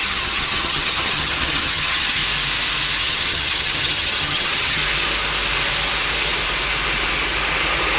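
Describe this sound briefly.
N-gauge model trains running on the layout's track.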